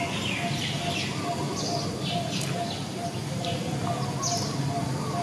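Birds chirping in short quick calls, with a short note repeated about twice a second over a low steady background noise.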